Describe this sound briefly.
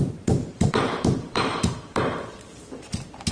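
A pestle pounding garlic cloves in a heavy stone mortar.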